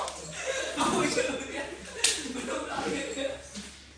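A person's voice with a sharp click about two seconds in.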